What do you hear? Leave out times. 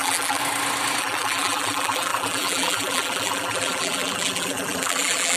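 Diesel engine of an Aquarius concrete pump running just after starting.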